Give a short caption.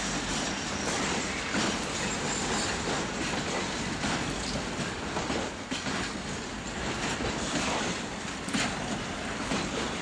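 Long freight train's wagons rolling steadily past, wheels clicking over the rail joints.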